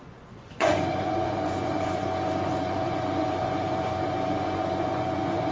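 Metal lathe switched on about a second in, then running steadily at its slowest spindle speed: an even motor and gear hum with a couple of steady tones.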